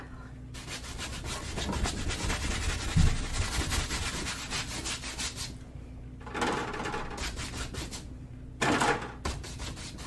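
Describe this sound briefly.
Paintbrush scrubbing paint onto a stretched canvas.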